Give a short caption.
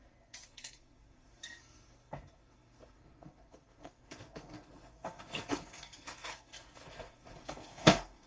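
Cardboard box being opened and rummaged through by hand: irregular rustling, scraping and clicking of flaps and packing.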